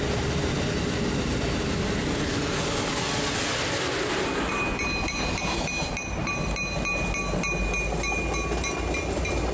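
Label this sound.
passing train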